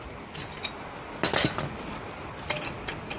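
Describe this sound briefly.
Metal clanks and clicks from a red hydraulic trolley jack and its steel handle as the jack is set under the van and the handle is fitted.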